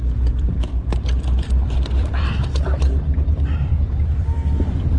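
A steady low rumble, with several sharp clicks and a rustle in the middle as fishing pliers and a backpack are handled.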